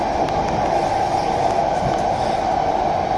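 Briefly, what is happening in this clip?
Cabin noise of a Singapore MRT C151C train running between stations: steady running noise of the car on the rails.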